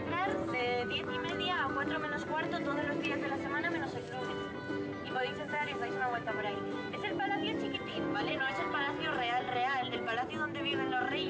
On the Mont des Arts, a big pedestrian square, tourist guide in spanish.
Bruxelles, Belgium, 25 August, 11:30